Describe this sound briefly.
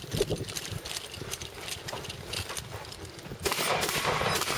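Shotgun shots, with steel targets ringing and clanging as they are hit, in several separate groups. Steady knocking and rustling from a camera carried on the move runs underneath.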